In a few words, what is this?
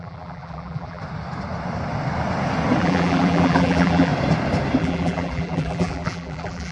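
train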